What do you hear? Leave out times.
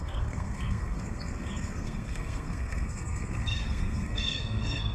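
Outdoor ambience of birds chirping over a steady low background rumble.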